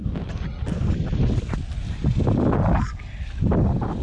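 Rumbling wind and handling noise on a hand-held camera's microphone as it swings against clothing, with a few light clicks. There are two louder rushes, one just past halfway and one near the end.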